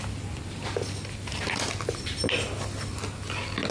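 Small plastic toy capsule and toy pieces being handled: a few faint, sparse clicks and taps, with a short cluster of them near the end.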